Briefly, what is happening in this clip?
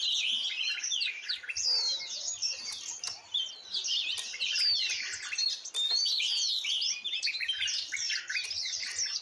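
A mixed group of caged songbirds in an aviary chirping and calling together without pause: many quick, high, overlapping notes and short whistled sweeps.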